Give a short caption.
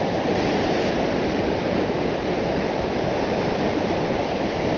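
River rapids rushing steadily over and around boulders: a loud, even, unbroken sound of fast whitewater.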